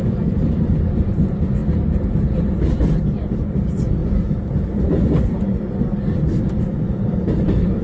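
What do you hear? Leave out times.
Seoul Subway Line 1 electric commuter train running at speed, heard from inside the carriage: a steady low rumble with a few sharp clicks along the way.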